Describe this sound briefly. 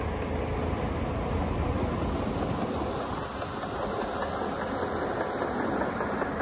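Crawler bulldozer working: its diesel engine runs steadily while the steel tracks clank and rattle.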